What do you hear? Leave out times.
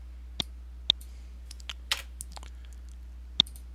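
Computer mouse buttons clicking.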